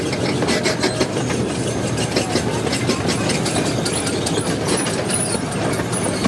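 Small excursion train running along its track, heard from aboard: a steady rumble of wheels on rails with frequent irregular clicks and clacks.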